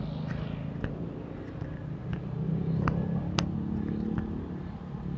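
A motor vehicle's engine running as it passes close by, swelling to its loudest about halfway through and then easing off, with a few sharp clicks over it.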